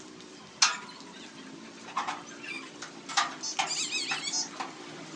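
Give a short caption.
Scattered sharp metallic taps and clicks from handling and fitting stainless-steel sheet on a tricycle sidecar body, over a low hum.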